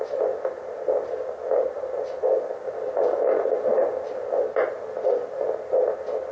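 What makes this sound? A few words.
fetal doppler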